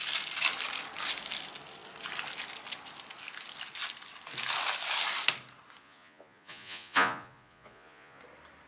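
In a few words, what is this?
plastic wrapping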